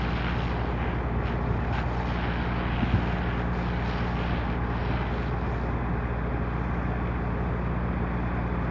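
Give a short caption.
Fire engine running steadily at the pump, a low engine hum under a constant rushing noise of the fire and hose stream.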